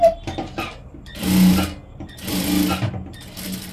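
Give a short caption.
JACK industrial sewing machine stitching a tuck through cotton fabric in two short runs.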